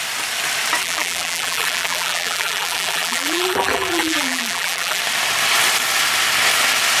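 Turkey and stir-fried vegetables sizzling in a hot frying pan as sauce is poured in and stirred with a wooden spatula, with small scraping clicks from the stirring. About three and a half seconds in, a short tone rises and falls.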